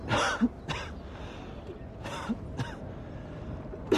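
A woman coughing: four coughs in two pairs, one pair near the start and another about halfway through.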